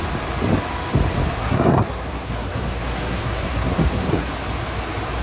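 Steady rush of water pumped up the FlowRider surf simulator's slope, with wind buffeting the microphone in gusts several times.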